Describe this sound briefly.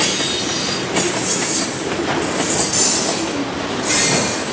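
Freight train cars rolling past, steel wheels clicking over the rail joints in an uneven run, with some squeal from the wheels on the rails.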